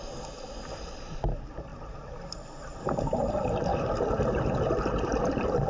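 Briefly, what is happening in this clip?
Scuba diver breathing through a regulator.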